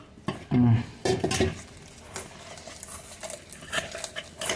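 A hand mixing thick urad dal batter for medu vada in a stainless steel pot: soft wet stirring with light irregular knocks and scrapes against the metal.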